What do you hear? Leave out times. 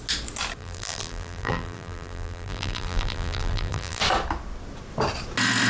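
Clicks and knocks of parts being handled.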